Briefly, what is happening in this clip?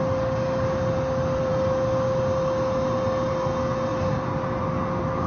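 Automatic car wash heard from inside the car: water spraying and cloth brushes sweeping over the windows, over a steady machine hum.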